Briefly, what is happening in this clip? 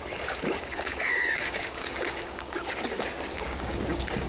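Mallard ducks quacking at intervals, mixed with other bird calls, some sliding down in pitch. Scattered small clicks sound throughout.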